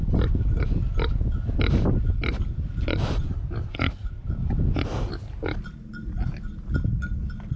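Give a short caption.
Pigs grunting and snuffling right up close, a quick string of short grunts over a loud low rumble.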